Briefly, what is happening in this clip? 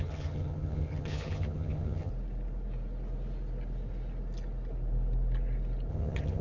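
Steady low hum of a car engine idling, heard from inside the cabin, under the small wet clicks and squishes of someone chewing a fried chicken sandwich.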